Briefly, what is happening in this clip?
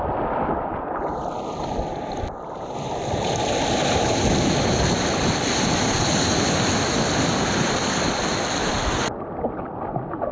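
Ocean surf and rushing water with wind buffeting the microphone.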